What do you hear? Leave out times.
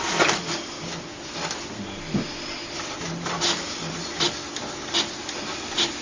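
HP Photosmart C5280 inkjet printer printing.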